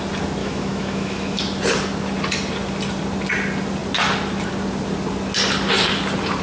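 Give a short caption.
Scattered light clicks and rustles of clam and mussel shells and food being picked from a foam takeout tray, with eating sounds as a clam is sucked from its shell, over a steady low hum.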